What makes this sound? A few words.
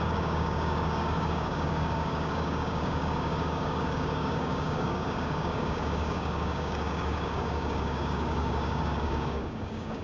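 bus engine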